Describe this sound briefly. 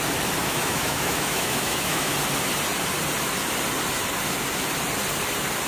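Heavy rain pouring down in a steady, even hiss.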